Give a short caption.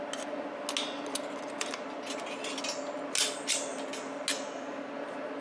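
Scattered light metallic clicks and clinks of a steel piston ring expander being handled and set on a small-engine piston's rings to take one off.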